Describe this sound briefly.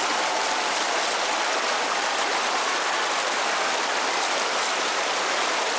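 Creek water rushing over rocks in a small cascade, a steady even rush.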